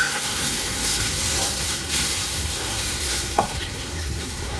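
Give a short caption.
Sausages frying in hot fat in a pan over a campfire.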